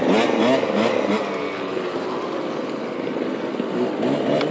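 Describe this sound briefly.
Small two-stroke dirt bike engine revving up and down close by.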